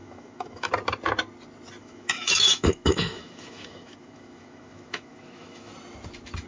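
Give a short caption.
Hard plastic clicks and knocks from a Unitra ZRK MK 121 cassette recorder's case being handled as its battery-compartment cover is unclipped and taken off.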